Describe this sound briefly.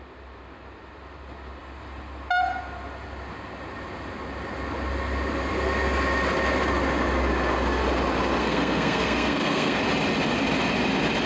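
A works train of hopper wagons hauled by a locomotive approaches and runs through the station.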